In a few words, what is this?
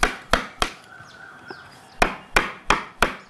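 wood chopping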